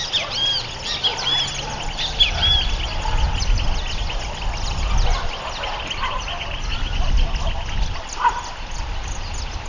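Wind buffeting the microphone in a low rumble, under birds calling repeatedly in short, arched high notes and a dense chatter of small calls.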